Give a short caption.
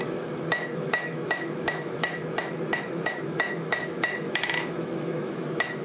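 Hand hammer striking red-hot steel on the face of a Vevor 132-pound anvil while a knife blank is forged.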